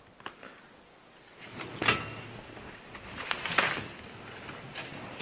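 Rustling and handling noises with several light knocks, as of a bedside drawer or cupboard being opened and shut and a small wrapped gift taken out.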